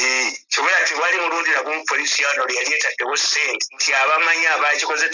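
Speech only: a person talking over a recorded phone call, the voice with its top end cut off.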